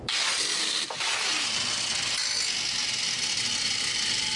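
Angle grinder with an abrasive cut-off disc grinding through a steel rod clamped in a vise: a steady hissing grind that starts abruptly just after the start, with a brief dip about a second in.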